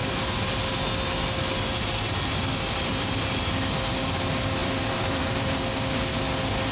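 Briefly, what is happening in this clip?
Steady machinery hum and rushing air noise of a factory floor.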